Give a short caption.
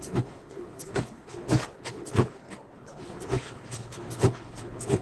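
Rolled yufka dough being chopped into erişte noodles with a hand blade, each stroke cutting through the roll and knocking on the wooden block.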